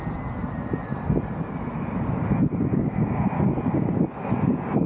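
Jet airliner passing low overhead as it comes in to land: a steady rumble with a faint high whine above it.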